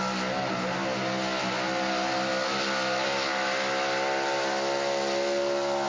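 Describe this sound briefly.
Chevrolet 4x4 pulling truck's small-block V8 running flat out under heavy load while dragging the weight sled, holding high revs with small wavers in pitch.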